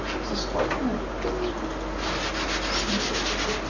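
Chalk scratching and tapping on a chalkboard as a word is written, busiest about two to three seconds in.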